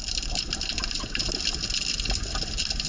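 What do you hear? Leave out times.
Underwater sound of the sea picked up by a submerged camera: a continuous watery rush crowded with small crackling clicks.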